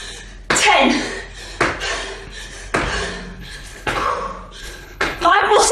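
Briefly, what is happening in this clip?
A woman's voice breathing hard and calling out in short bursts during jump exercises.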